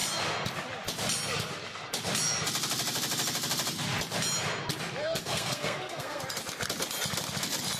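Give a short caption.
Fully automatic gunfire: rapid bursts from several different machine guns and submachine guns fired one after another, with short breaks between shooters.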